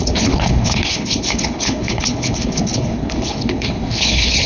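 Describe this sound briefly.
Black pepper ground from a pepper mill over a pot of courgette stew: a run of small crunching clicks.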